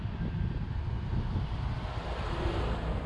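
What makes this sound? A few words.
wind noise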